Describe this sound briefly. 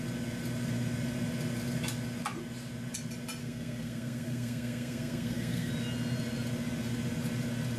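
Steady low hum and rush of gas-air glassworking burners running while a glass neon tube is preheated in the flame to keep it from cracking.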